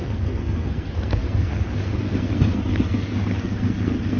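A steady low mechanical hum from a running machine, with a few faint ticks.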